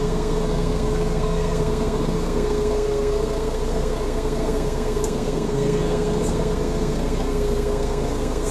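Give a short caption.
Mercedes-Benz Citaro G articulated city bus running, heard from inside the passenger cabin: a steady low drone with a constant tone over it.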